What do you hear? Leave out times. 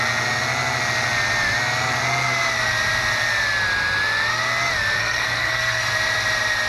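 Tarantula X6 quadcopter's motors and propellers whining loudly, heard from the drone's own onboard camera.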